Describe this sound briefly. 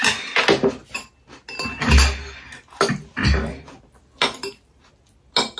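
Eating at a table: metal spoons and chopsticks clicking and scraping against plates, bowls and plastic food containers, with some chewing.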